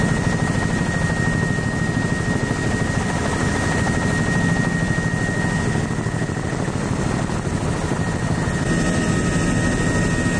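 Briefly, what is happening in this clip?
Helicopter in flight with the doors off.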